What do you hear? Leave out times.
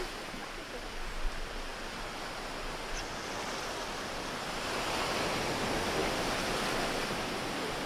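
Small ocean waves breaking and washing through the shallows: a steady rush of surf.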